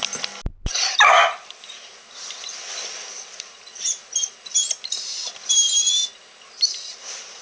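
A five-month-old puppy barks once, sharply, about a second in, then whines in several short high-pitched calls around the middle, as a dog does when it is asking for something.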